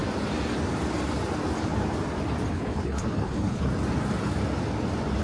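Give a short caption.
Steady urban road-traffic rumble with no distinct single event.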